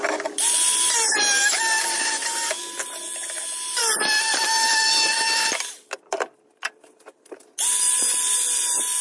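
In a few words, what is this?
power tools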